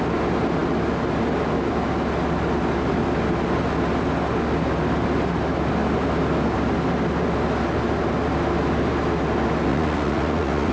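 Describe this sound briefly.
Steady drone of a large car ferry's machinery, heard on its upper deck while it berths: an even rumble with a low, constant hum.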